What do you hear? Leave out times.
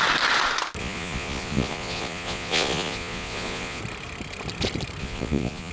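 Audience in a hall clapping and talking at the close of a meeting.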